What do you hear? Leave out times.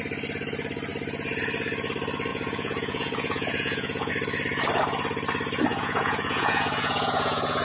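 A small engine running steadily at a constant pitch, with people talking in the background.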